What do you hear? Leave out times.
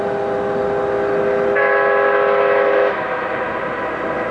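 Sand-cast Airchime K5H five-chime train horn sounding a blast, echoing off the mountains. The tail of the previous blast's echo fades.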